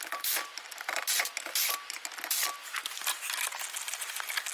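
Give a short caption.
Irregular metallic clicks and clinks of tool work as a car is raised on a hydraulic floor jack and a wrench is set on the front wheel's bolts.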